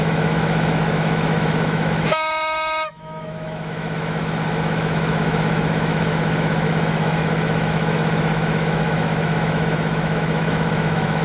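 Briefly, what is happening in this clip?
CFR LE 5100 electric locomotive humming steadily at the platform.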